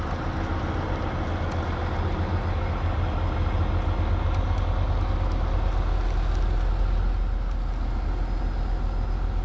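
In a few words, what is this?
truck engine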